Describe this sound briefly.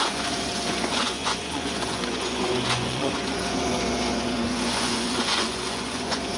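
Shark Navigator upright vacuum running steadily, its brushroll crunching through debris with scattered sharp clicks and crackles.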